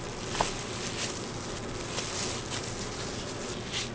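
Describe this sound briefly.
Kitchen knife slicing through kimbap rolls.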